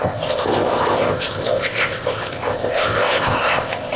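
Cardboard box handled and opened by hand: a run of rubbing and scraping with small taps as the box is turned over and its tuck-in lid is pulled open, loudest about three seconds in.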